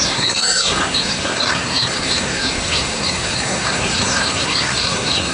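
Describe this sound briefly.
A chorus of many birds calling and trilling over a wetland, with a mix of short chirps and rapid trills.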